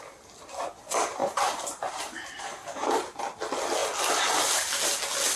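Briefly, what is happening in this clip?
Plastic candy packaging being handled and worked open by hand.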